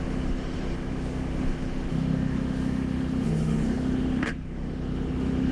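Steady low hum of a portable inverter generator running, its pitch shifting slightly a couple of times. About four and a half seconds in, one sharp metal clack as the grill's metal lid is set down over the skillet.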